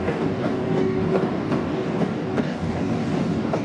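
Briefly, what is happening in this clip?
EF81 electric locomotive hauling an unpowered E531-series electric multiple unit slowly past, its wheels clacking over rail joints and points.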